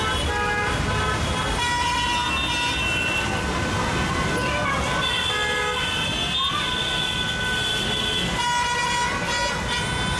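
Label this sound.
car horn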